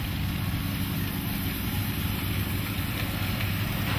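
Two-stroke Mofa (moped) engine running steadily as the moped rides off, its torn ignition cable repaired so that it fires again.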